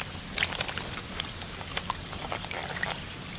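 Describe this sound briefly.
Shallow water splashing and sloshing in small irregular bursts, as hands work through muddy water, over a steady low hum.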